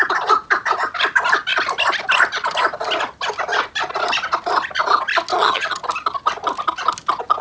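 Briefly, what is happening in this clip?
Chukar partridge calling: a continuous run of rapid clucking chuk notes that swells and fades in loudness.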